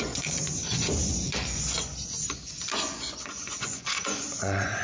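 Scraper blade prying a dry, hardened swiftlet saliva nest off its wooden plank, with irregular sharp cracks and clicks as the brittle nest breaks away. The nest was not sprayed to soften it first, and it is hard and crisp like a cracker.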